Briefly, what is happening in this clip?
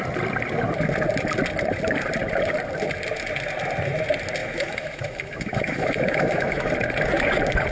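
Scuba diver breathing through a regulator underwater: long stretches of gurgling, rumbling exhaled bubbles alternating with a steadier hiss, heard muffled through the camera's underwater housing.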